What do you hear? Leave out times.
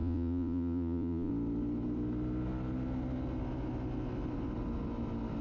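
Dirt bike's single-cylinder engine running under way on a gravel road, over a steady rush of noise.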